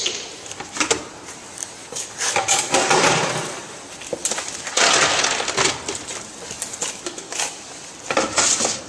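Hard plastic cap and chlorine cartridge of a Frog pool purifier being handled, scraping, knocking and clicking in irregular bursts as the cap is lifted and pressed back on.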